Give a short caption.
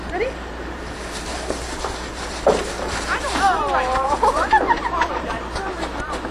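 High-pitched children's voices calling and squealing without clear words.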